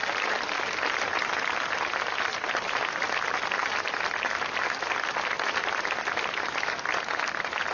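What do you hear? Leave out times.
An audience applauding: many hands clapping in a dense, steady stream.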